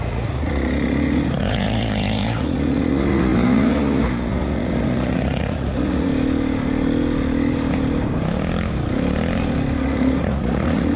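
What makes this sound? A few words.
motorcycle engine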